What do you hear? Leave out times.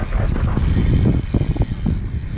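Santa Cruz Megatower mountain bike rolling down a dirt trail: tyre noise and rattling knocks over bumps.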